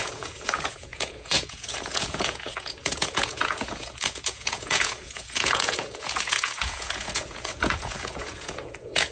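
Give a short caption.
Blocks of gym chalk being crushed and crumbled by hand.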